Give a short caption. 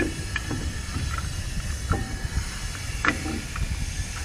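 Metal clicks and knocks as a heavy brake caliper is worked back over a brake disc rotor and its mounting bolts are started, over a steady hiss.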